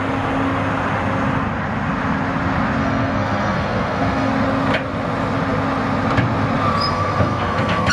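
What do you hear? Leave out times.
The 6466A diesel engine of a 1987 John Deere 792LC excavator running steadily.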